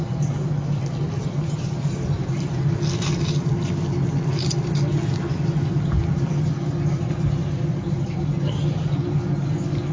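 Orange being squeezed by a gloved hand, juice dripping and splashing into a small bowl of marinade, with a few short wet squelches, over a steady low hum.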